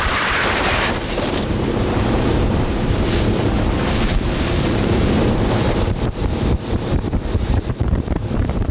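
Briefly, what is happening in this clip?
Motorboat running at speed: a steady engine drone under heavy wind buffeting on the microphone and rushing water from the hull and wake.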